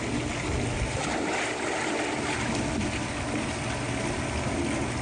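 A child jumping into a swimming pool: one splash about a second in, followed by steady water sounds as she moves in the water.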